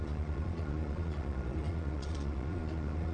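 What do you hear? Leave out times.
Steady low rumbling drone of a dark ambient horror soundtrack.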